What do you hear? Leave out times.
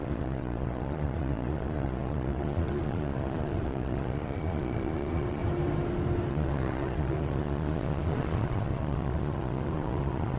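An SMRT C151 metro train pulling into an underground station.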